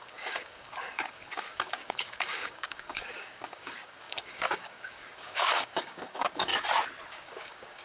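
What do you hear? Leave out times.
Scattered light metal clicks and taps from a screwdriver and the cast throttle body and float bowl of a Rochester Model B carburetor being handled and screwed together on a steel workbench.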